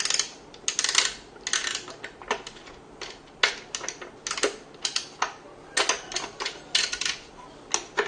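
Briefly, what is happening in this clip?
Metal burr carrier and adjustment collar of a flat-burr coffee grinder being fitted and turned by hand.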